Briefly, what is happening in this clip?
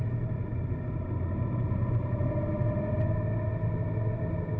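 A car's engine running under way, with steady low road rumble.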